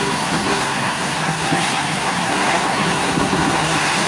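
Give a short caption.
Krone BiG X self-propelled forage harvester chopping maize and blowing it into a trailer, with the John Deere tractor pulling the trailer running alongside: a steady, heavy engine drone mixed with the rush of the chopped crop.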